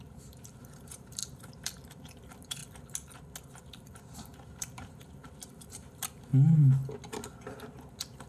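Eating sounds: chewing and scattered light clicks of chopsticks and a spoon against the malatang and porridge containers. A short murmur of a voice comes about six and a half seconds in.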